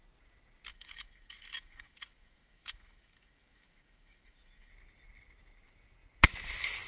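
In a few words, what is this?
shotgun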